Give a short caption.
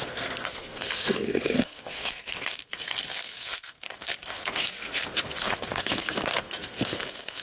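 Paper wrapping being torn and crumpled by hand, with irregular crackling rips throughout.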